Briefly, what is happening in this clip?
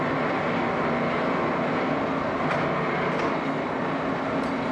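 Axelson engine lathe running with a steady mechanical hum from its motor and drive.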